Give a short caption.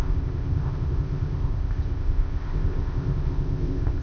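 Four-wheel-drive vehicle's engine running steadily as it drives slowly along a rough dirt trail, over a low rumble.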